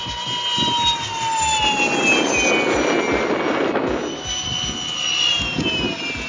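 Electric ducted-fan (impeller) RC jet on a 12-cell battery making high-speed passes. A high whine falls in pitch as the jet goes by, with a loud rushing swell in the middle, and a second falling whine comes near the end.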